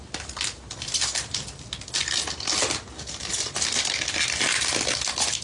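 Wrapper of a 2022 Topps Series 1 baseball card pack crinkling and tearing as it is opened by hand, an irregular crackle that grows louder and denser in the second half.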